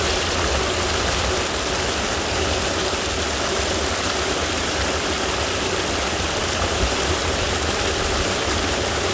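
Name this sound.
stream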